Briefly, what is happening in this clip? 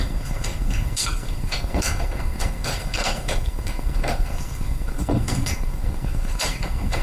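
Hand tools working bolts and parts loose on an ATV's rear axle housing: scattered, irregular metal clicks, taps and clinks.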